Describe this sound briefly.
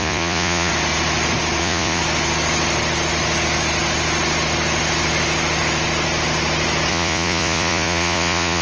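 Band sawmill running steadily with a constant mechanical hum, its blade sawing through a large suar (rain tree) log.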